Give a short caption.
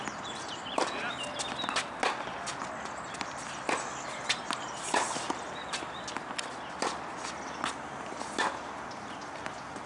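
Tennis ball struck by rackets and bouncing on a hard court during a rally.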